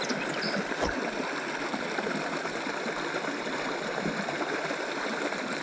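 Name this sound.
creek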